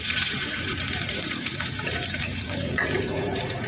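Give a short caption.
Ketchup and onion sauce sizzling in a small frying pan, a steady hiss that slowly dies down.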